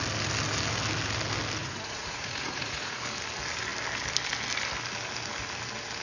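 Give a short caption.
Food sizzling in a pan as it is stirred with a spatula.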